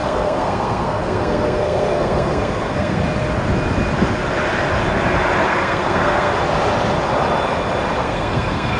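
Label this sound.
jet airliner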